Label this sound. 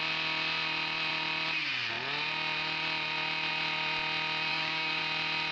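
brush cutter engine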